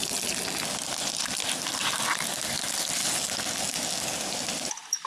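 Eggs and purple potato slices frying in butter in a pan on a canister camp stove: steady sizzling with many small crackles, which stops abruptly near the end.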